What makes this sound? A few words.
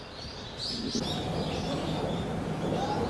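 bird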